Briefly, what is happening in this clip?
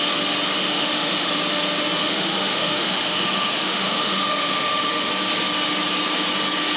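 Cook's AC-36 thin-kerf band sawmill running steadily, its engine held at a constant speed while the band blade, a little dull, cuts lengthwise through a large red oak log.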